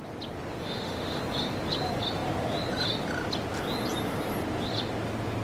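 Birds chirping in short, repeated calls over a steady outdoor ambience, which fades in at the start.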